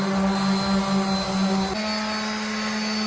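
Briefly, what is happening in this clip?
Electric woodworking power tool running with a steady motor whine, working wood for a phone holder.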